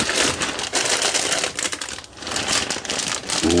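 Clear plastic bags around model-kit sprues crinkling as they are handled and shuffled, an irregular crackle throughout.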